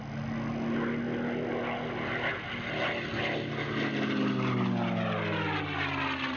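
Propeller airplane engine droning, its pitch sliding down in the second half as it goes past.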